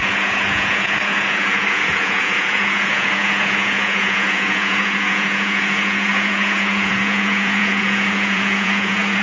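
A steady low hum with an even, constant hiss behind it: unchanging room noise with no speech.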